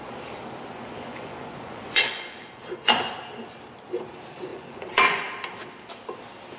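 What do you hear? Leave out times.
Steel cones, adapters and a brake rotor clanking and scraping as they are slid onto the arbor of a Hunter brake lathe. A dozen or so sharp metal knocks and clinks come scattered through, with short scraping runs between them.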